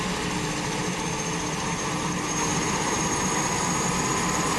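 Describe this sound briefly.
Airbus H145 helicopter's twin turboshaft engines running on the ground with the main rotor turning, spooling up before takeoff. A steady turbine whine slowly rises in pitch as the rotor speeds up.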